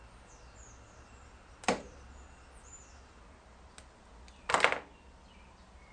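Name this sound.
wire cutter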